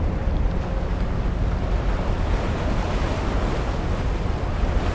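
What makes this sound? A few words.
water waves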